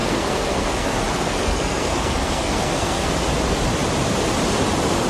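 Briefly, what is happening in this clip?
Ocean surf: waves breaking and washing in as a steady hiss of white water.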